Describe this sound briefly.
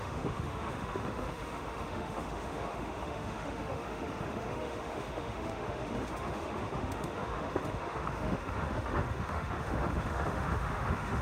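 Farm tractor running steadily as it tows a hay wagon across a field, with scattered knocks and rattles from the ride.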